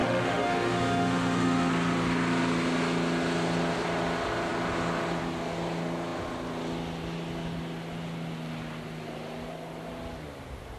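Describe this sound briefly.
Jetboat engines revving over the rush of water, the pitch swinging up and down.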